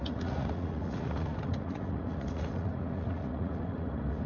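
Steady low rumble of a Mercedes-Benz GLA idling, heard inside the cabin, with a few light clicks about half a second in.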